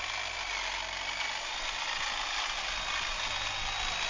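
Corded electric hedge trimmer running steadily as its blades cut back an overgrown shrub.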